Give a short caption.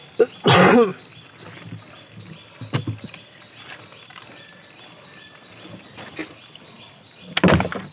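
Mesh net trap being hauled over the side and shifted in a small boat: light knocks and rustles of net and frame against the hull, over a steady high drone of insects.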